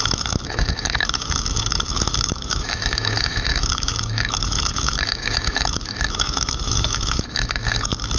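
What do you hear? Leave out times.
Heavy rain, a dense crackle of drops striking the camera, over the steady low rumble of a car driving on a wet road.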